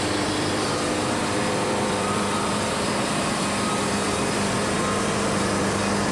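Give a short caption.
Wood-Mizer LT70 band sawmill running steadily while it saws a Kentucky coffee tree log, its engine and band blade making a continuous mechanical drone.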